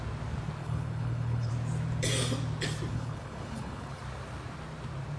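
Low steady hum of an inflatable boat's outboard motor running, easing off about three and a half seconds in. A short sharp noisy burst comes about two seconds in.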